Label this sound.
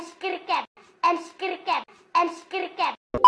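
child voice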